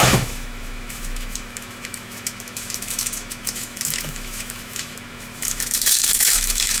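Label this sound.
card pack wrapper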